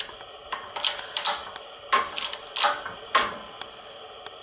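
Shop press pressing a carrier bearing onto a Dana 30 Ox Locker differential carrier: a string of sharp, uneven metallic clicks, about two a second, stopping about three and a half seconds in.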